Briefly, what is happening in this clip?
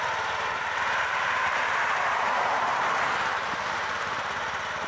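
Snapper LT11 lawn tractor's small engine running steadily under load as it pushes a front snow blade along a sidewalk.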